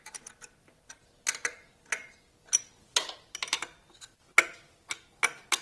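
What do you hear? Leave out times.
Small wrench clicking and tapping on the carburetor mounting nuts as they are tightened evenly, a little at a time.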